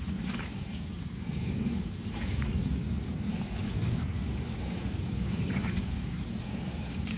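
Steady high-pitched chorus of forest insects, with a low rumble underneath and a few faint soft scrapes or clicks.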